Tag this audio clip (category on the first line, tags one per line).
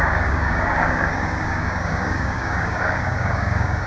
Soundscapes > Nature
alice-holt-forest
artistic-intervention
data-to-sound
field-recording
modified-soundscape
natural-soundscape
nature
phenological-recording
soundscape